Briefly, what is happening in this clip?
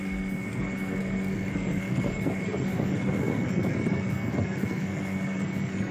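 Outboard motor driving a fibreglass boat, running steadily at cruising speed: an even drone with a thin high whine, with some wind noise on the microphone.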